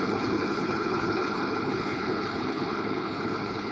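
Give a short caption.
Fiat 640 tractor's diesel engine running steadily as it drives a rotavator through sand, growing slightly fainter as it moves away.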